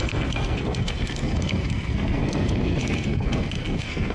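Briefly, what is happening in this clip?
Mountain bike riding fast down a dirt singletrack: the tyres rumble over the ground while the bike rattles and clicks over the bumps, with some wind on the microphone.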